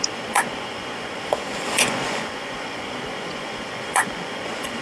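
Computer mouse clicking: about five short, sharp clicks spread out with near silence between them.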